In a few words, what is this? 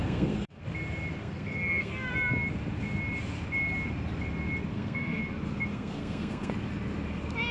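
cat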